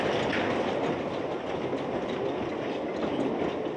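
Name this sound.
steam train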